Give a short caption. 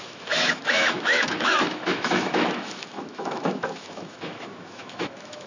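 Dry thatching reed rustling and clicking in short bursts as the stalks are handled and stitched down with wire.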